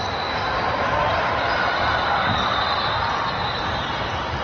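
Basketball game in progress: the ball bouncing on the court over a steady background hubbub of voices and movement in the gym.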